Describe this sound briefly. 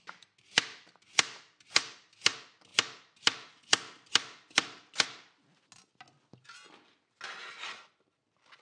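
Chef's knife chopping long green peppers on a cutting board.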